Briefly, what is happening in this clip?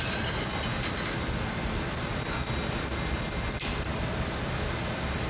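Steady low rumble of the glassblowing studio.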